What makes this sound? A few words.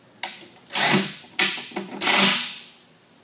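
wood handling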